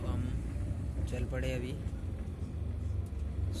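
Shuttle bus driving, its engine and road rumble heard from inside the cabin, with brief voices speaking over it.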